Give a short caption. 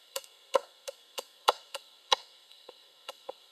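Bamboo being chopped with a blade.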